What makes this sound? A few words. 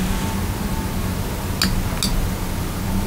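computer mouse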